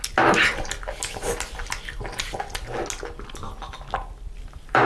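Close-miked mouth sounds of a person eating: wet chewing with smacking and clicking throughout. Twice, about half a second in and near the end, comes a short loud breathy vocal sound.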